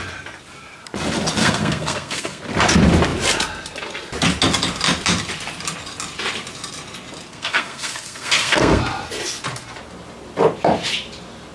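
Irregular knocks, thuds and clatter from handling and working on a small fiberglass boat hull, several louder thumps among lighter taps.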